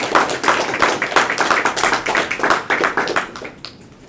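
Small audience applauding: a dense run of hand claps that dies away just before the end.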